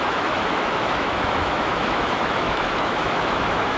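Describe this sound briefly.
Shallow river running over a stony bed: a steady rushing hiss of water through the rocks.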